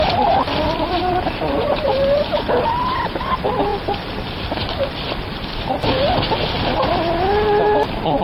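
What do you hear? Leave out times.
A flock of hens clucking and making drawn-out, wavering calls, often several at once.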